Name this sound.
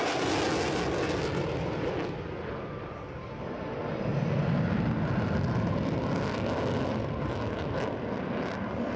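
jet engine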